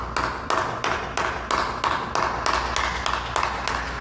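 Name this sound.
clapping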